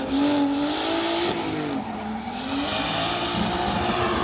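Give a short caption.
Drift car engine revving hard.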